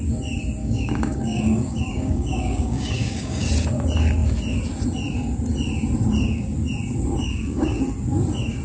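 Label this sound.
bird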